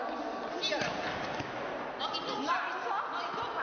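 Several people talking at once in a large, echoing sports hall, with a dull thud about a second in and another shorter one near the end.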